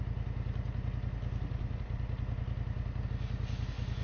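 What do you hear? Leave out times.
Polaris Sportsman 850 ATV's twin-cylinder engine running steadily under way.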